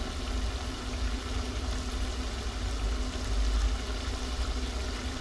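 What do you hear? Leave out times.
Goat liver sizzling in oil in a pan, a steady sizzle with a low rumble underneath.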